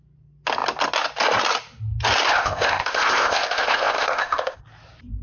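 Hard plastic toy capsules and containers clattering and rattling as they are handled, in two long runs of dense clicking.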